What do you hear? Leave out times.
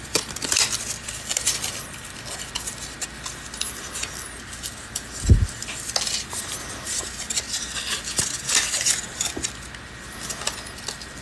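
Scattered light clicks and clinks of small paperclip-wire chainmail rings shifting as a chainmail piece is handled on a workbench.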